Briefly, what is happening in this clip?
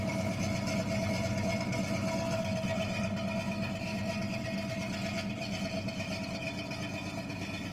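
1970 Pontiac GTO's V8 engine idling steadily, with no revving.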